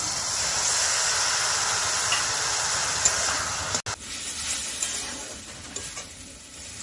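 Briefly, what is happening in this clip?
Onion, spices and green peas sizzling as they fry in a metal karahi while being stirred with a metal spatula.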